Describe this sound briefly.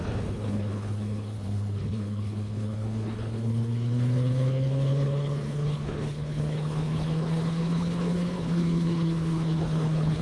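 Suzuki GSX-S1000F's inline-four engine heard from the saddle while riding.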